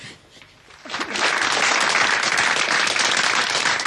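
Audience applauding, starting about a second in and continuing as a dense, steady clatter of many hands clapping.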